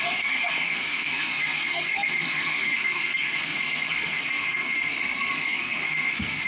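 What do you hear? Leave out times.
Vertical bandsaw mill running with a steady high whine and hiss as a wooden slab is fed through the blade.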